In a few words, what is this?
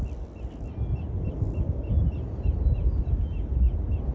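bird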